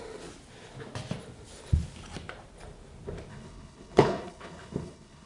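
Sliding wardrobe door being set into its floor rail by hand at its bottom edge: faint rubbing, a low thump about two seconds in, a sharp knock a little after four seconds and a smaller knock just before the end.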